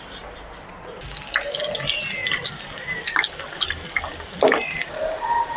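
Coated chicken drumsticks deep-frying in hot oil: a dense sizzle with many small crackles and pops, starting about a second in after a faint moment, with one sharper pop near the end.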